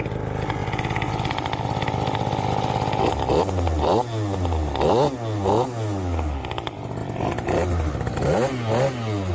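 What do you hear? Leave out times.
Aprilia SR50R scooter's race-built two-stroke engine, with a high-revving cylinder kit and Yasuni exhaust, idling after a fresh start.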